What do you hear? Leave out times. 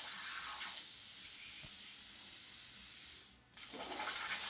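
Hypertherm plasma torch on a CNC plasma table cutting 16-gauge mild steel: a loud, steady hiss of the arc and cutting air.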